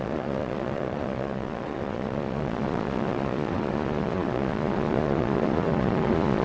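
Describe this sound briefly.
Steady rumbling noise of Space Shuttle Discovery's launch.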